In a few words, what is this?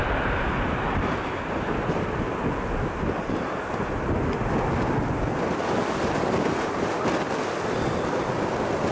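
jet airliner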